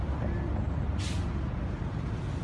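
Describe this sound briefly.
Steady low rumble of vehicle engines.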